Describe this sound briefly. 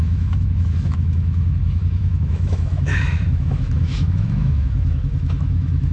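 Polaris RZR side-by-side's engine idling steadily, with a few sharp clicks over it.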